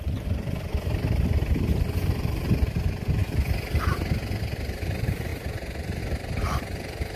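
Wind buffeting the microphone in an open pasture: a low, irregular rumble that swells and dips.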